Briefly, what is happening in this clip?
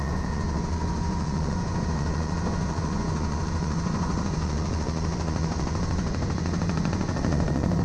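Helicopter in flight, heard from on board: the main rotor's fast, steady chop over the engine noise, unchanging throughout.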